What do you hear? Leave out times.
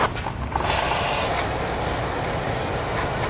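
Aerosol brake cleaner hissing from a can's straw nozzle onto a drum brake assembly in two long bursts.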